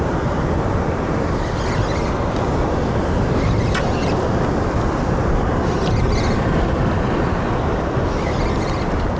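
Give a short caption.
Wind buffeting the microphone over open sea water, a steady rushing noise.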